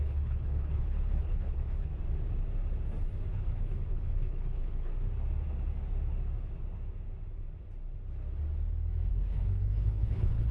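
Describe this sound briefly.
Volvo B5LH Wright Gemini 3 hybrid double-decker bus heard from the upper deck while under way: a steady low drone of drivetrain and road noise.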